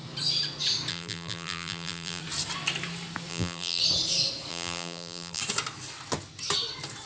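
Metal spoon clinking and scraping against an aluminium baking tray and pan as sticky brown-sugar cookie dough is scooped and dropped, with short wet squelches from the dough. The loudest clicks come about five and a half seconds in and at the end.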